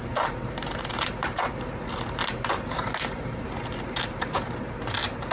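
Paper being handled on a desk during craft work: light clicks, taps and rustles at irregular intervals.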